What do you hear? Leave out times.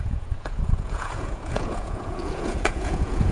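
Skateboard wheels rolling on an asphalt driveway, broken by several sharp clacks of the board hitting the pavement.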